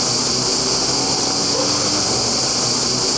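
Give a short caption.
Steady, high-pitched chorus of cicadas.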